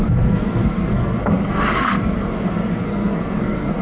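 Steady low engine and cabin hum of a car crawling at walking pace, heard from inside the car. There is a single click about one and a half seconds in and a short hiss around two seconds in.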